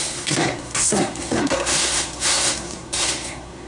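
Tissue paper crinkling and rustling as it is handled and folded over a basket stuffed with paper shred, in a run of short bursts that die down near the end.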